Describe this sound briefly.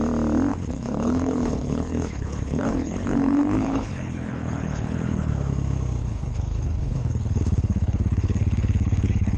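KTM 350 EXC-F single-cylinder four-stroke engine being ridden on rough ground.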